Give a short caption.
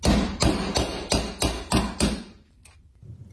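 Sharp metallic clicks from a socket wrench tightening a small nut on a toy tow truck's boom: a few scattered clicks.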